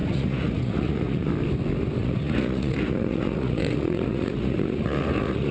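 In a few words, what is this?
dirt bike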